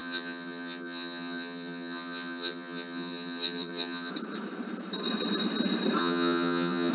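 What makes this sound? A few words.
background noise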